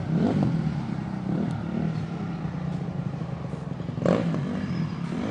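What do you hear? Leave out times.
Honda CRF250R four-stroke single-cylinder motocross bike revving up and down repeatedly as it is ridden.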